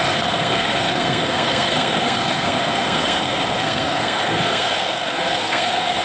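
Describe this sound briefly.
Steady hiss of a paint spray gun laying primer onto a steel dump-truck body, over the even running of a machine.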